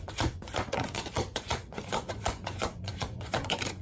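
A deck of tarot cards being overhand-shuffled in the hands, the cards giving a quick, irregular run of sharp clicks, about four or five a second.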